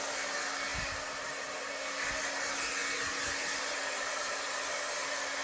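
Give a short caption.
Electric hair dryer running continuously: a steady rush of blown air over a constant motor hum.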